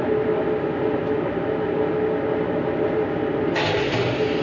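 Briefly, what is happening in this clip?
Steady drone of a diesel railcar idling, heard from its rear cab.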